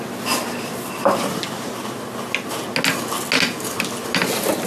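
A handful of light clinks and knocks from a cereal bowl and metal spoon being handled on a table, scattered a second or so apart.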